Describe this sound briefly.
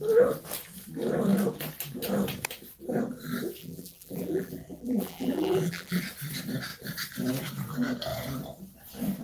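Shar Pei puppies making a continual run of short, low whines and grunts as they crowd around and nuzzle their mother.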